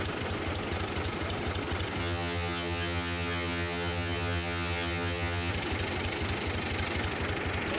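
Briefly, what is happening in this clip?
Ghazi tractor's diesel engine running steadily at idle, with a rapid, even knocking beat.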